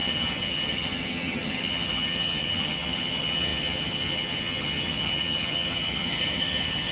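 Auldey SkyRover Navigator toy RC helicopter's small electric motors and rotors whining steadily in flight. Near the end there is a click, the whine dips briefly, then rises again as the motors spin back up.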